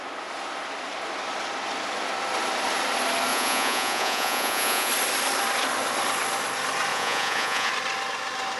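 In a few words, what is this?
freight train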